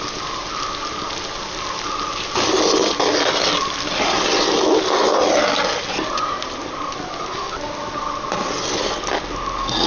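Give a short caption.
A spatula stirring and scraping thick banana payasam around a metal pan, in uneven strokes with a few louder scrapes.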